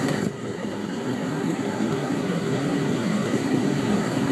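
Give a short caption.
Cessna Citation Ultra's twin Pratt & Whitney JT15D turbofans and airflow heard from the cockpit during the landing rollout, a steady loud rush with a faint high whine.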